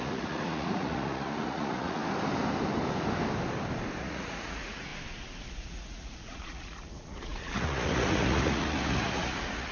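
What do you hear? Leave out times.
Small waves breaking and washing up over a sandy beach.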